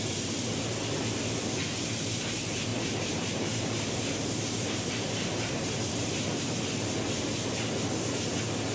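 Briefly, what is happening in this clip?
High-pressure nitrogen from a bottle blasting through a clogged refrigeration condenser coil to clean it, which the technician blames for the freezer's high head pressure. It is a loud, steady hiss that starts and stops abruptly, over the low hum of running condensing units.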